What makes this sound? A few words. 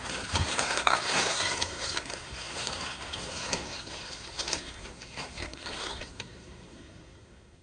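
leaf litter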